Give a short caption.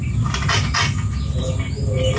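Scattered clicks and taps of handling as a strip of tyre inner-tube rubber is stretched and wrapped tightly around an aluminium pipe handle.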